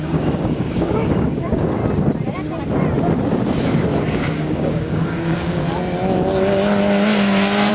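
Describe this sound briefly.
Several autocross karts racing on a dirt track, their engines revving and changing pitch as they accelerate and shift.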